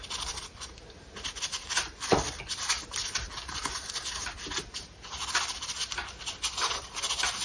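Small paintbrush dabbing and scrubbing acrylic paint onto a stretched canvas: faint, quick scratchy strokes, with one slightly sharper tap about two seconds in.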